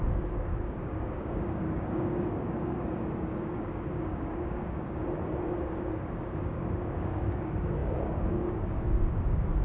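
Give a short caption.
Airport apron ambience.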